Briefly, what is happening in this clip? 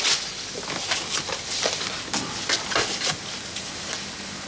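Small cardboard clock boxes being handled and set down one after another on a chipboard shelf: irregular light knocks and taps.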